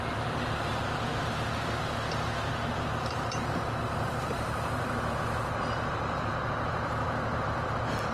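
Steady mechanical hum and hiss of background noise, with a few faint light clicks as a bolt is started by hand into a seat bracket.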